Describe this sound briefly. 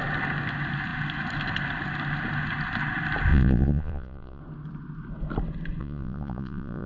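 Underwater ambience.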